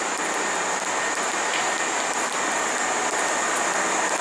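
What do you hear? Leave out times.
Steady hiss and hum beside a standing Kintetsu 2800-series express train, with a thin, high steady whine and scattered light clicks.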